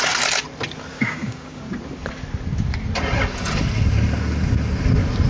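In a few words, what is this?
vehicle engine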